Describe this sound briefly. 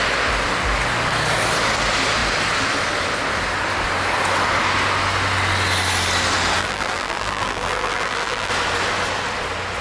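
City street traffic: several cars passing one after another over a steady low engine hum.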